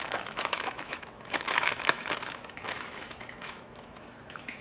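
Plastic packaging crinkling and crackling as it is handled, in short irregular rustles that are busiest in the first couple of seconds and then tail off.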